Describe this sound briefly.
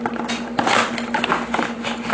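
Trading-card packaging being handled and torn open: plastic wrapping and foil packs crinkling and tearing in scattered clicks.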